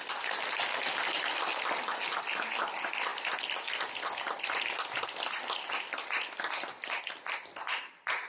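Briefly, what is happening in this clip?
Audience applauding in a concert hall.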